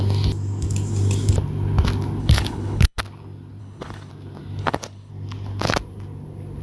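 Handling noise as hands move a jointed Barbie doll's legs against a hard floor: a few sharp clicks and knocks over a low steady hum.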